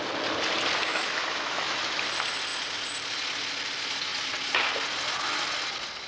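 A BMW saloon's tyres rolling over cobblestones as it pulls up, a steady hiss that fades out near the end, with a short clack about four and a half seconds in.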